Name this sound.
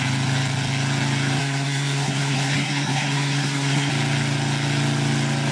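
model aircraft engine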